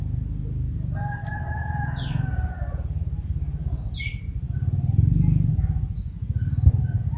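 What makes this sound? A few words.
rooster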